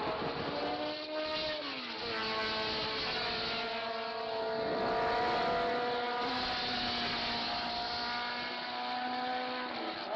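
Historic Formula 2 racing car engines running at high revs as the cars take the corner, one after another. The engine pitch falls in steps about two seconds in and again about ten seconds in, as on downshifts, and holds high and steady in between.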